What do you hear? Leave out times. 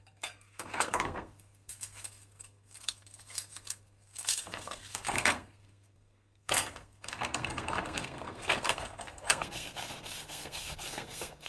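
A scrub brush scrubbing galvanized steel carpet-sweeper plates in soapy water, a steady fast scratchy scrubbing with short pauses.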